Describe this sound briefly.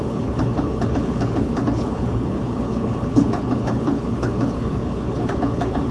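Front control-panel buttons of a Zebra ZT-series label printer clicking under a thumb, pressed over and over in quick, irregular succession, over a steady low hum.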